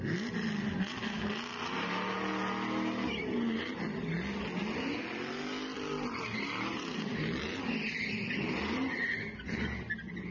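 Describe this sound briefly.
Pickup truck drifting: the engine revs up and down over and over while the rear tyres squeal and skid through donuts.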